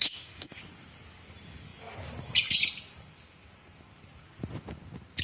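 Lovebirds giving short, high-pitched chirping calls in separate bursts: two quick calls about half a second and half a second in, a longer burst around two and a half seconds in, and another near the end.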